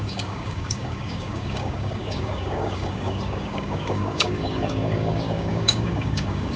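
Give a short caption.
Chickens clucking, with short sharp high clicks and chirps scattered throughout over a steady low background hum.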